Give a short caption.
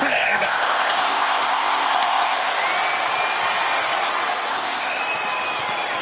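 Crowd noise filling a basketball arena, with a basketball dribbling on the hardwood court.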